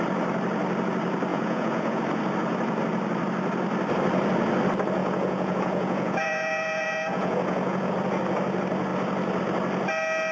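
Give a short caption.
Small engine of a ride-on miniature railroad locomotive running steadily as it travels along the track.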